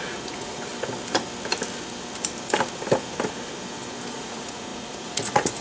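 Silicone spatula scraping creamed butter down the sides of a plastic stand-mixer bowl, with scattered soft scrapes and clicks and a small cluster of them near the end.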